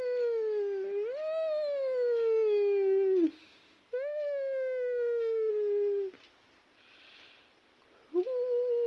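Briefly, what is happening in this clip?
A long, drawn-out howl, repeated over and over.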